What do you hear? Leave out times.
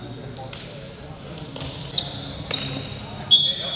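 Basketball bouncing on a hardwood gym floor, with short high squeaks of sneakers on the court and players' voices echoing in the hall.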